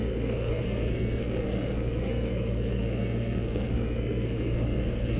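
Boat's outboard motor idling with a steady low hum.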